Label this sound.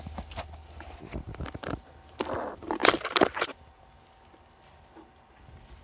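squirrel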